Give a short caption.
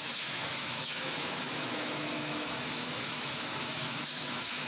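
Peanut air blancher running: a steady rush of air with a faint machine hum underneath, level and unchanging throughout.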